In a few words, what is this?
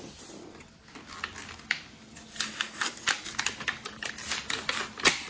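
plastic packaging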